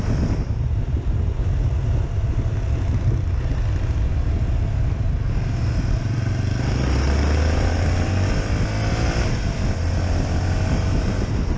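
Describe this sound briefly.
Motorcycle riding: the engine runs continuously under way, with wind rushing over the microphone.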